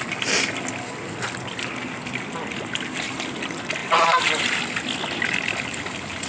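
Canada goose giving one loud honk about three and a half seconds in, short and nasal, over a steady low background.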